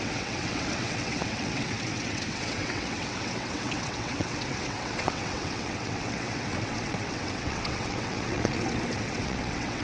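Heavy rain pouring steadily onto a flooded road, an even hiss with a few sharp ticks scattered through.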